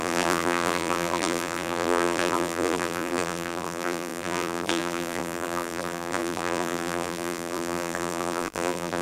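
Coconut-milk green curry simmering in an aluminium pot, a faint steady bubbling with small irregular pops and a low hum underneath. In the second half a wooden spatula stirs through the curry, with a few louder strokes near the end.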